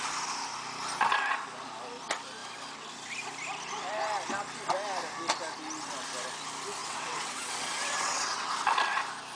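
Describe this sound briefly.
Electric 1/10-scale 4WD RC buggies racing on a dirt track: motor whine rising and falling as the cars accelerate and brake, with a few sharp clicks. Afterwards one car is said to sound like it runs a brushed motor.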